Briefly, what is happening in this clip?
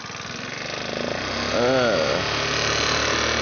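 GY6 150cc scooter's single-cylinder four-stroke engine idling.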